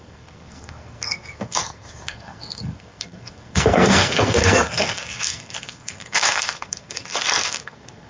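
A few light handling clicks, then from about three and a half seconds in, bursts of crinkly plastic packaging being crumpled and torn open.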